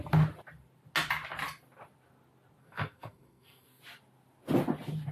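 Handling sounds of a thin laptop being laid flat on a table and a coiled charging cable being picked up and brought to its port: a series of short, irregular knocks and clatters, the sharpest just under half a second in.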